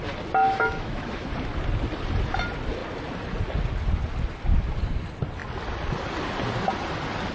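A cast iron skillet set down on rock: a loud ringing metallic clank about half a second in, then a lighter clank a couple of seconds later. Waves wash against the rocks and wind blows throughout.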